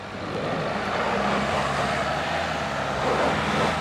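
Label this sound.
car engine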